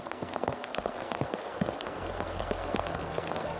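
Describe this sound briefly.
Steady rain with a hiss, and heavy drops landing close by as sharp, irregular ticks throughout.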